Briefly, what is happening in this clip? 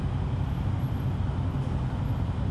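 Motorcycle engines running at low speed inside a ferry's enclosed steel vehicle deck, a loud, steady low rumble.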